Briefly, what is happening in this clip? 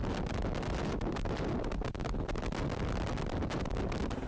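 Heavy wind rushing and buffeting over a motorcycle rider's microphone at speed, with the Royal Enfield Hunter 350's engine and road noise buried underneath.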